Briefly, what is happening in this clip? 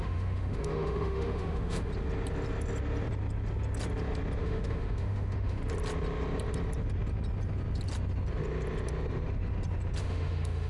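Honda Transalp 750's parallel-twin engine running as the motorcycle is ridden on a dirt track, its note rising and falling as the throttle opens and closes. Scattered clicks and knocks come over it.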